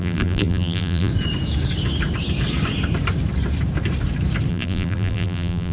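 Hand ratchet clicking in short bursts as the 10 mm nylon nuts of an underbody panel are undone, over a steady low rumble. A bird chirps briefly about one and a half seconds in.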